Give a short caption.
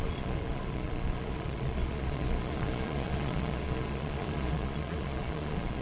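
Amano inverter dust collector's fan running steadily, a constant rushing hum with faint steady tones.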